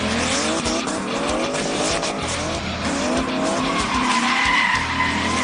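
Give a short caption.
Drift car engine revving hard, its pitch repeatedly climbing and dropping, over the squeal and scrub of tyres sliding on the tarmac.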